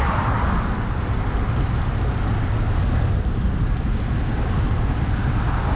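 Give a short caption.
Steady low rumble of wind and road noise on a moving bicycle ride.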